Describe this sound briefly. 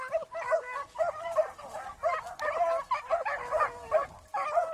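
A pack of beagles baying on a rabbit's scent trail, many voices overlapping.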